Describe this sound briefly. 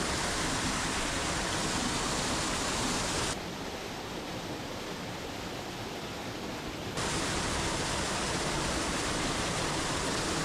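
Rushing water of a waterfall in a mountain stream gorge: a loud, steady hiss whose tone and loudness jump abruptly a few times.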